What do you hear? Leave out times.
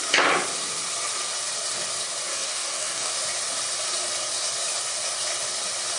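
Steady sizzling hiss of food cooking in a lidded pot on the stovetop.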